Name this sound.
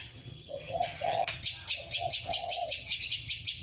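shrike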